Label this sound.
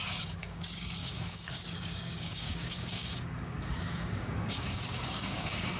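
aerosol spray can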